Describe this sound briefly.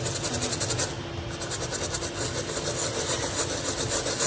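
Small brush scrubbing a corroded, water-damaged phone motherboard in rapid short strokes, with a few brief pauses.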